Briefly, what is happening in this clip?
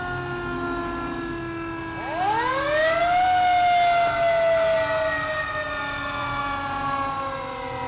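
Fire truck sirens wailing. One wail slowly falls in pitch throughout.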